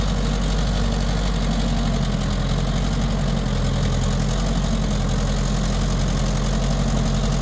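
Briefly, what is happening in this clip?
Ford 655A loader backhoe's diesel engine idling steadily. Its note shifts slightly a few times as the loader and backhoe hydraulics are worked.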